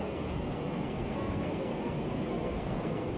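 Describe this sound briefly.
Waterfall's water rushing steadily, a dense even wash of sound.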